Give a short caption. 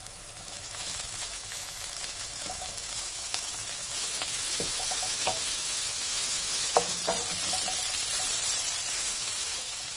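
Dryad's saddle mushrooms and wild greens sizzling in hot butter in a frying pan, stirred with a wooden spoon that taps against the pan.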